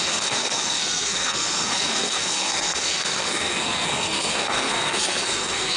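Steady high-pitched drone of insects, with scattered faint rustles and clicks.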